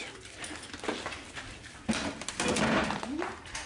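Rustling and clattering of packaging and plastic bar clamps being handled, louder from about halfway through, with a short pitched sound that may be a voice a little after three seconds.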